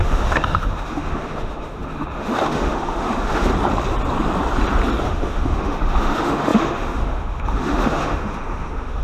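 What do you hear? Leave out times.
Small waves lapping and splashing against a rocky lakeshore, with wind rumbling on the microphone and a couple of light knocks.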